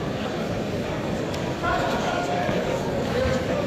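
Spectator crowd chattering in a reverberant sports hall, with one raised voice calling out about halfway through.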